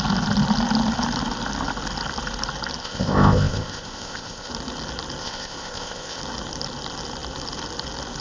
Recording of my flush refill. Korg CM300 Contact Mic. H6 Recorder.